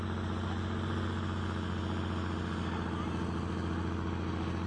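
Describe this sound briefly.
John Deere 7000-series tractor's six-cylinder diesel engine running steadily under heavy load, pulling a weight-transfer sledge at an even pace.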